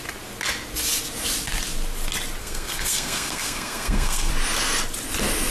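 Stack of baseball trading cards being flipped through by hand: glossy cards sliding and rustling against each other, with a few light clicks and a couple of firmer taps in the second half.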